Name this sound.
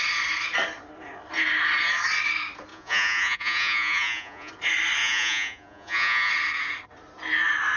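parrot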